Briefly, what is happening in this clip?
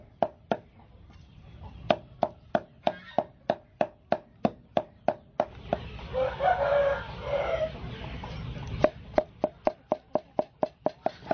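Meat cleaver chopping pork into mince on a thick wooden chopping board.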